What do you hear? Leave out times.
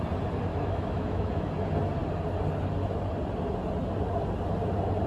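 Guangzhou Metro Line 7 train running, heard from inside the passenger car: a steady rumble with a low, even hum.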